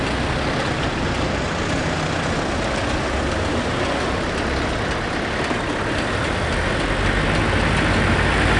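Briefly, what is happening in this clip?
Cars and small vans driving slowly past at close range in a queue, engines running at low speed.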